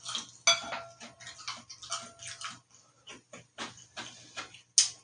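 A wooden spoon clinking and scraping in a glass bowl of cereal and milk, with the crunch of Apple Pie Toast Crunch being chewed in between. A sharper clink about 0.5 s in makes the glass ring briefly.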